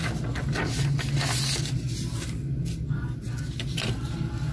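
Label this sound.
rustling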